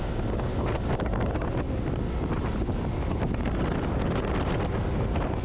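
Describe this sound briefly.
Heavy wind buffeting on the action camera's microphone while riding a Yamaha NMAX scooter at road speed, with engine and road noise underneath.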